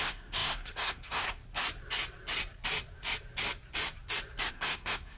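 Aerosol spray can spraying a foam ring in short, quick bursts, about three or four a second, an even rhythmic hiss.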